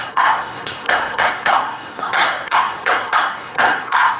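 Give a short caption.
Table tennis rally: the ball clicking quickly and irregularly off paddles and the table.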